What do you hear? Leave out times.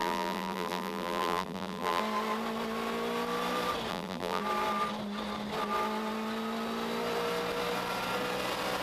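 Citroën Saxo VTS rally car's four-cylinder engine heard from inside the cabin, revving hard and climbing in pitch, dropping at each gear change.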